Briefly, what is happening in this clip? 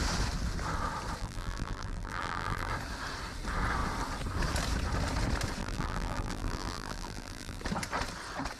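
Mountain bike riding down a dirt singletrack covered in dry leaves: steady tyre noise over dirt and leaves with wind rumble on the microphone, and a few sharp clacks from the bike over bumps.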